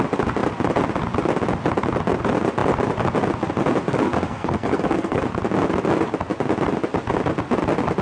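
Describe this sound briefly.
Fireworks display: a dense, rapid barrage of bangs and crackles from bursting aerial shells.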